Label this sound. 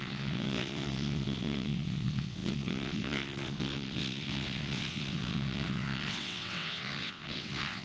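dirt bike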